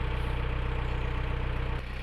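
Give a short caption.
Narrowboat's diesel engine running steadily at cruising pace, a low even chug.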